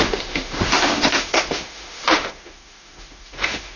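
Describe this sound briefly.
Cardboard shoeboxes being handled and pushed down into a cardboard shipping carton: irregular rustling and scraping with a few sharp knocks.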